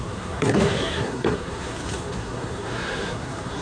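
Two sharp knocks of old metal mower-deck spindle parts being handled in a cardboard box, under a second apart, the first the louder.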